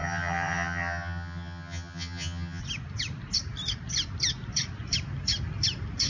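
A bird calling in a fast series of short, high, falling chirps, about three a second, starting about one and a half seconds in. Before it, a pitched call lasts about a second and a half, with a low steady rumble underneath throughout.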